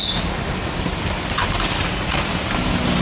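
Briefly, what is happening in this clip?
Light clicks and taps of the parts of a Sougayilang Thunder LS40R overhead fishing reel being handled and fitted back together during reassembly.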